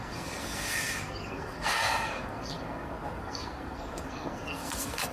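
A man's audible breathing: a soft breath in about half a second in, then a louder short breath out through the nose or mouth, like a sigh, about one and a half seconds in. Two short clicks come near the end over a quiet outdoor background.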